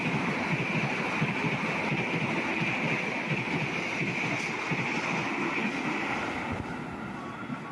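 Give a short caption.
Horn of a CC 206 diesel-electric locomotive sounding two blasts.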